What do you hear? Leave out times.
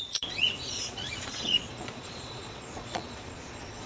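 Cordless power tool spinning a socket on the alternator's tensioning bolt to slacken the belt.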